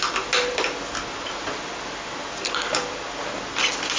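Light clicks and taps from handling RHA SA950i headphones and their cable with its inline volume control and plug, coming in scattered little clusters near the start, around the middle and near the end.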